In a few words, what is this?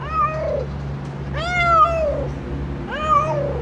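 cat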